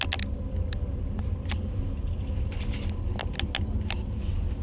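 Train wheels clicking over rail joints, with a steady low rumble of the moving train. Two quick sets of sharp clicks come, one just after the start and another about three and a half seconds in, in the clickety-clack rhythm of the bogies passing a joint.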